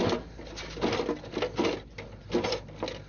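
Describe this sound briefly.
A rat caught in a rusty wire-mesh cage trap, with irregular short clicks and rattles from the trap.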